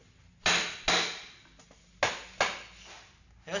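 Claw hammer striking a wooden door-stop strip on a wooden door frame: four sharp blows in two pairs, each with a short ringing tail.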